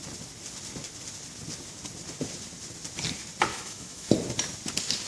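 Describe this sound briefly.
Petrol-doused dry timber fires burning with soft crackling: a dozen or so irregular sharp pops.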